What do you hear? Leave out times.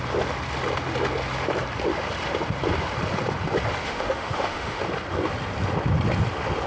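Water sloshing and splashing as a Haflinger pony wades and swims through a pond, with wind buffeting the microphone.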